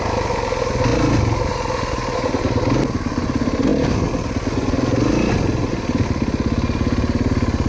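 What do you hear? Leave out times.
Dirt bike engine running under way, its note rising and falling with the throttle, with occasional knocks and clatter.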